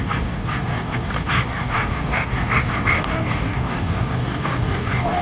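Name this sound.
dog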